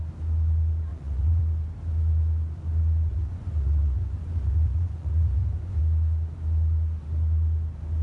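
Motorboat under way: its engine runs with a low throb that swells and fades a little more than once a second, over the rush of water along the hull and wake.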